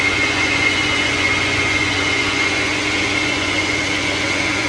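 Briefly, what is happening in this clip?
Small manual metal lathe running while turning an aluminium bar, a steady motor hum with a high gear whine.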